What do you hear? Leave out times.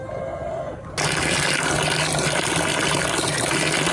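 Chickens clucking.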